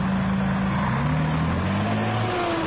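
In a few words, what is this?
truck engine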